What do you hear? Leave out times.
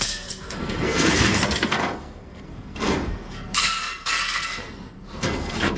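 Metal wire racks and scrap clattering and scraping as they are shoved around in a pickup truck bed.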